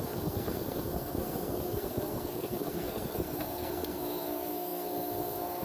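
Electric trolling motor running with a steady hum, under wind rumble on the microphone. The hum stands out more clearly in the second half.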